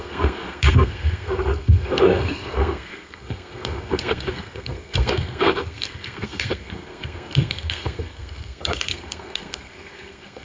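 Fingers and fingernails picking and peeling at the wrapping seam of an L.O.L. Surprise ball, making irregular crinkling, scratching and clicking, with a short lull near the end. The seal is hard to get open.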